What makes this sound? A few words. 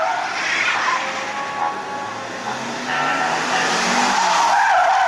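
car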